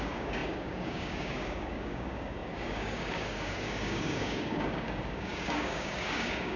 Sanmin District - Environmental Noise
Beside the railway, Sony ECM-MS907, Sony Hi-MD MZ-RH1
高雄市 (Kaohsiung City), 中華民國, March 2012